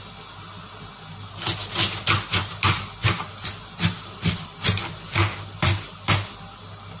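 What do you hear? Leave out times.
Knife chopping shredded white cabbage on a cutting board: irregular sharp knocks of the blade striking the board.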